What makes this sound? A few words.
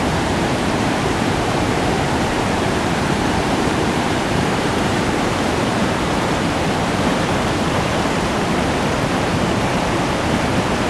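stream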